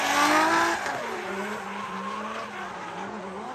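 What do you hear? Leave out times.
Drift cars' engines revving hard, rising and falling in pitch as they slide sideways through the corners, with tyres squealing.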